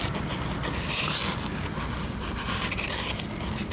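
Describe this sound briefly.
Posca paint marker's tip drawing on sketchbook paper.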